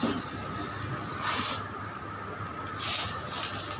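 Small electric drive motors of a homemade RC crawler running with a faint steady whine under load as it climbs a step. Two brief louder hissy bursts come about a second and a half and three seconds in.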